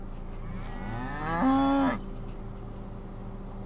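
A cow mooing once: a single drawn-out call of about a second and a half that rises in pitch, holds steady at its loudest, and cuts off sharply about two seconds in.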